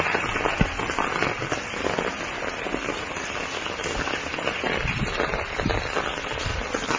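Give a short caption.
Heavy rain falling steadily, with many close drops striking hard surfaces.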